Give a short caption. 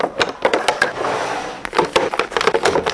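Jars and foil rice pouches being packed into a clear acrylic pantry bin: a quick run of knocks and clicks with packet rustling between them.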